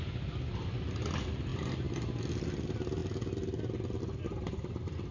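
Motorcycle engines running, a loud, steady low-pitched sound with no clear rise or fall.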